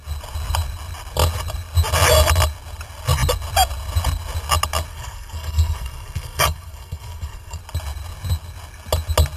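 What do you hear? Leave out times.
Wind rumbling on the microphone of a boom-mounted camera on a windsurfer under sail, with water hissing and splashing against the board and rig and frequent small clicks and rattles from the mount and gear.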